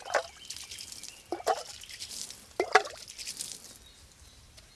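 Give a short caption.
Leafy green stems being snapped off by hand.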